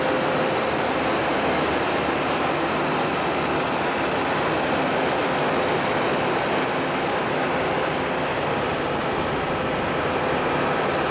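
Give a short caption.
Tractor engine running steadily with a side-mount blueberry harvester working through the bushes, a continuous mechanical drone.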